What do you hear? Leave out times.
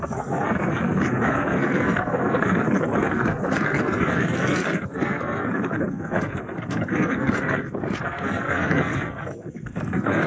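Hurricane wind gusting hard across a phone's microphone.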